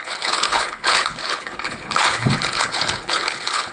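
Irregular rustling and clattering of hands rummaging off-camera through Bean Boozled jelly beans and their packaging to pick one at random.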